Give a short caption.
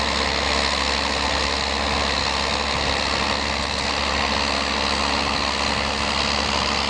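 Massey Ferguson 1200 tractor's six-cylinder diesel engine running steadily under load as it pulls a four-furrow plough through the soil.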